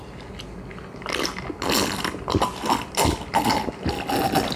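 A man gulping down a glass of iced soda: a series of swallows, a little under a second apart, starting about a second in.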